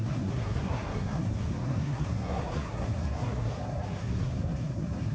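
Wind buffeting the microphone: a steady low rumble with a hiss above it, swelling slightly now and then.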